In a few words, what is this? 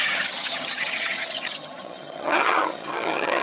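pouring liquid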